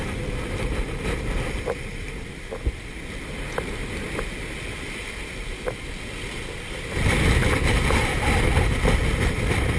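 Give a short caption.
Gale-force wind buffeting the microphone and breaking seas rushing past the stern of a small sailboat running downwind.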